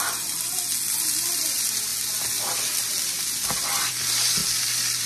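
Ground sweet Italian sausage and diced onion sizzling in a hot cast-iron skillet, the sizzle growing louder near the end as the onion goes in. A few short knocks of a plastic spatula scraping the onion off a plastic cutting board into the pan.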